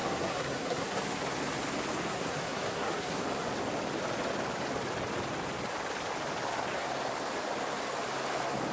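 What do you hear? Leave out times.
Helicopter running on the ground with its rotor turning: a loud, steady beat of the blades under a high, thin whine.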